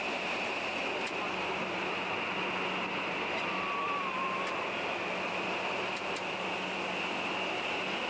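Vertical wind tunnel running: a loud, steady rush of air from its fans, with an even high-pitched whine over it.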